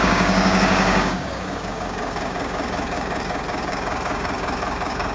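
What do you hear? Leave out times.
Tamrock Robolt 07 rock bolter's engine running steadily.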